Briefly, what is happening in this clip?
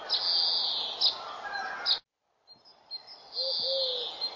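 Outdoor nature ambience: birds calling.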